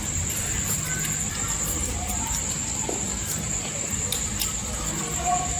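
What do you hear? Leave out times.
Crickets chirring in one steady high note, with a few faint clicks.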